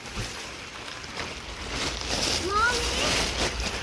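Fabric canopy cover of a pop-up gazebo rustling as it is pulled over the metal frame, growing louder about halfway in. A faint voice can be heard behind it.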